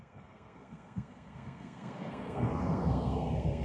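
A four-cylinder 1992 Toyota pickup driving past on a gravel road: its engine and tyre noise grow louder, peak about three quarters of the way in, and begin to fade as it passes.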